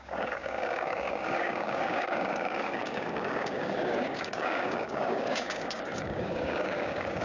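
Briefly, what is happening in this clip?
Kick scooter's small hard wheels rolling over street asphalt, a steady gritty rumble that briefly drops out a couple of times, with several sharp clacks as the scooter hits the ground during tricks.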